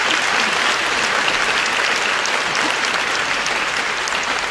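A large audience applauding steadily: a dense, even clapping.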